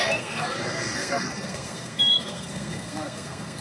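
Street traffic noise from vehicles passing, with faint voices and a short high beep a little over two seconds in.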